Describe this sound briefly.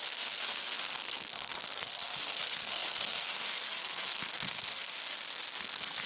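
Fireworks display: a dense, continuous crackle of many small sharp pops over a steady hiss, from rising comets and falling crackling stars.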